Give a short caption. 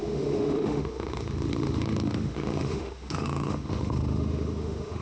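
Kitten purring.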